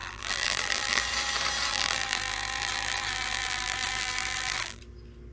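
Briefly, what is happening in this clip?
Huina 1569 RC bulldozer's electric drive motors whining as it moves.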